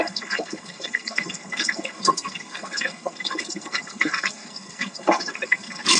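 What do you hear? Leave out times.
Hot oil sizzling and crackling in a lidded pot as food deep-fries, a steady dense crackle with scattered sharper pops.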